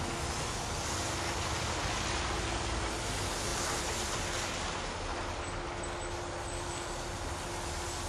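Steady engine rumble with a constant hum, under a loud even hiss.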